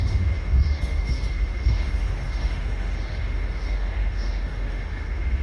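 Outdoor ambience of birds chirping: short, high, falling chirps repeated every half second or so over a low steady rumble, with a faint steady high-pitched tone underneath.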